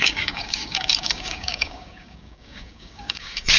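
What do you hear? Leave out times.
Handling noise from a small plastic doll and its stiff plastic clip-on dress being worked against pine twigs.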